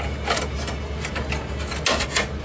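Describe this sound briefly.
A few small sharp clicks of an M.2 SSD and its cover being handled and fitted at a motherboard's onboard M.2 slot.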